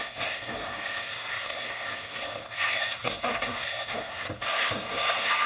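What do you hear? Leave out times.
Garden hose spraying water into and over raw pig intestines as they are rinsed out, a steady hiss of spray.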